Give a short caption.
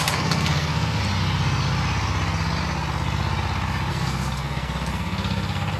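Gas stove burner running with a steady low hum under a wok of hot water.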